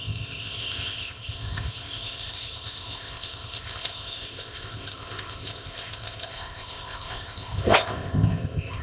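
Fishing lure being drawn through shallow, weedy water with small drips and splashes, then a sharp whoosh about seven and a half seconds in as the rod is swung.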